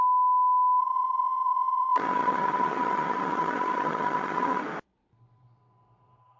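TV colour-bar test tone: a loud, steady single-pitch beep for about two seconds, cut off abruptly by TV static hiss that lasts about three seconds and stops suddenly. A faint low hum follows near the end.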